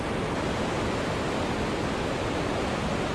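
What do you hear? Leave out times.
River rapids and water pouring over a dam spillway: a loud, steady, deep rush of whitewater over rocks, unchanging throughout.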